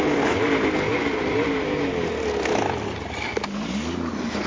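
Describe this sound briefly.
Snowmobile engine running at cruising speed, its pitch drifting up and down a little with the throttle, over a steady rush of track and wind noise.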